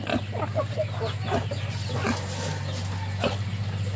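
Chickens clucking in a farmyard, many short scattered calls, over a steady low hum.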